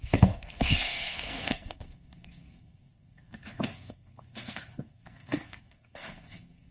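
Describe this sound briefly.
Cardboard fireworks cake boxes being lifted, slid and set down against a cardboard carton.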